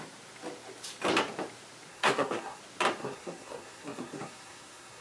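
Handling sounds of a hand pressing a die-cast metal emblem onto a fiberglass hood: a few soft knocks and scuffs, the loudest a little over two seconds in and another about three seconds in.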